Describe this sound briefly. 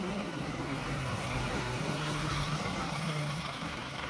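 Diesel bus engine running close by.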